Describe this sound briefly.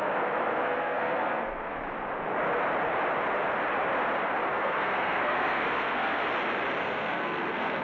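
McDonnell Douglas Phantom's twin Rolls-Royce Spey turbofans in full reheat on the takeoff roll and lift-off: a loud, steady jet roar.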